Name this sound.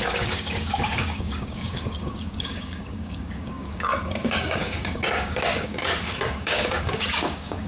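water pouring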